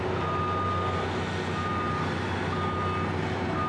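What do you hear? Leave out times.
Asphalt paver's diesel engine running steadily while laying asphalt.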